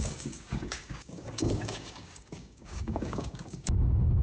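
Dogs' claws clicking on a hard wood-look floor as two West Highland white terriers run, with one louder click about one and a half seconds in. About four seconds in this gives way to the steady low rumble of a car driving.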